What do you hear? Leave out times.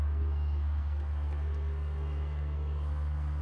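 John Deere 50G compact excavator's diesel engine running steadily as the machine swings its boom and bucket, a deep hum with a faint whine coming and going over it.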